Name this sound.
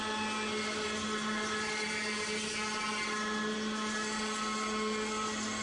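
CNC router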